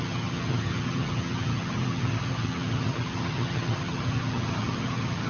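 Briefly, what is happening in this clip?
Steady low hum with an even hiss of air from an R160 subway train standing in the station, its air-conditioning and electrical equipment running.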